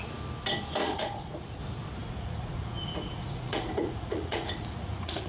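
Spoke torque wrench being fitted onto and turned on the spoke nipples of a chrome spoked motorcycle wheel: a handful of short, sharp metal clicks and clinks spread over several seconds, the loudest about half a second in.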